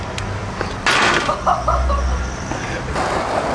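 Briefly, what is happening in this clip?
Skateboard wheels rolling on paving, broken by many sharp clacks of the board being popped, landing and slapping down.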